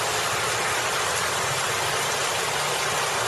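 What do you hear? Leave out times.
A small waterfall splashing steadily over a boulder, over a bed of road traffic.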